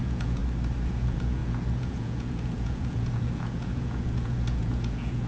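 Steady low hum, with a few faint ticks and scratches of a stylus writing on a tablet screen.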